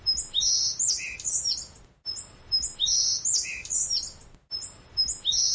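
Birdsong of high chirps and whistles, a short recording played three times in a loop about every two and a half seconds, with a brief silent break between repeats.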